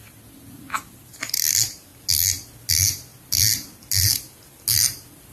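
Drag knob of a Shimano spinning reel being screwed back down onto the spool, giving five short bursts of rapid clicking about two-thirds of a second apart, one for each twist of the knob, then a weaker one.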